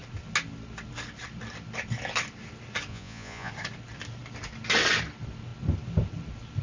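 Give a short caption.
A package of pinned scroll saw blades being opened and a thin steel blade pulled out by hand: scattered small clicks, ticks and crinkles.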